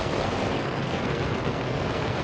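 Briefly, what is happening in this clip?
Steady, loud rushing noise of flight: airflow and wind buffeting the microphone, unchanging throughout.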